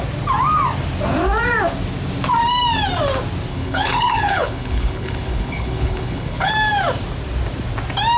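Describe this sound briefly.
British Shorthair cat meowing again and again.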